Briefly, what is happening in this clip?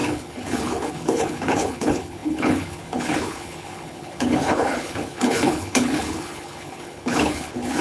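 A flat steel spatula scraping and knocking against a steel kadhai while stirring thick semolina halwa.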